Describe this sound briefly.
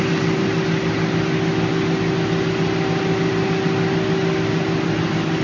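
Steady drone of engine-driven machinery running on a city street, a constant low hum with a wash of noise over it.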